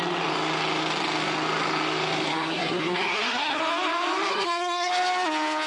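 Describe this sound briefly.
Nitrous-injected drag-racing motorcycle engine held at a steady rpm on the starting line.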